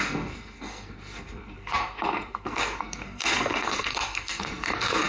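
Crinkling and crackling of a clear plastic packet of beetroot being handled and pulled open, the crackles sparse at first and growing dense and louder from about one and a half seconds in.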